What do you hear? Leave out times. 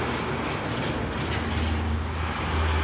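Heavy diesel trucks passing one after another on a road, engines and tyres rumbling.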